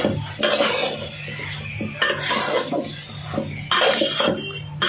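Steel spoon stirring and scraping a thick mix of marinated soya chunks and vegetables around a metal cooking pot as it sautés, with a few sharp knocks of the spoon against the pot.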